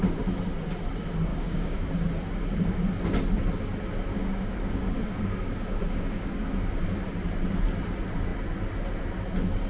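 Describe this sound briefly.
London Underground Central line 1992-stock train running, heard from inside the carriage.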